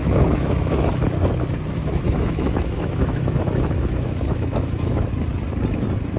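Triumph Speed 400's single-cylinder engine running steadily on the move, under wind and road noise on the microphone.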